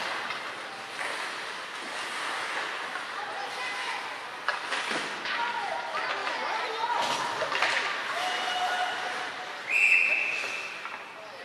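Ice hockey rink game din: voices calling out and scattered knocks of sticks and puck against the boards. About nine and a half seconds in, a loud high blast of a referee's whistle stops play.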